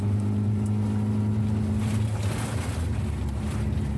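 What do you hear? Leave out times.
Motorhome engine running under way, heard from inside the cab: a steady low drone with road noise.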